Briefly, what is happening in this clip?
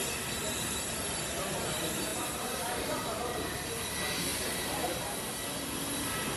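Jet engines of a Boeing 787 Dreamliner running, a steady high-pitched whine over a rushing noise.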